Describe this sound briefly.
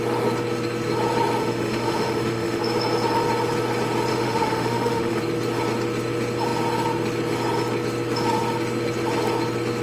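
Atlas 618 metal lathe running steadily, with a hum of steady tones from its drive.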